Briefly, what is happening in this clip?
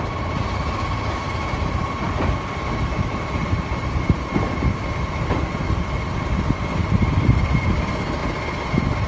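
Diesel-hauled heritage passenger train on the move, heard through an open carriage window: the steady rumble of the coach running on the rails, with a steady whine from the train that drifts slowly lower.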